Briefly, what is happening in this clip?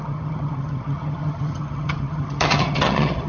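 Metal cooking grates and other parts of a wood pellet smoker grill being set back in place.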